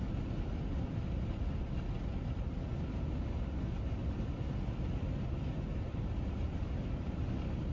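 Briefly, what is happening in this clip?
Car driving at highway speed: a steady low rumble of road and engine noise.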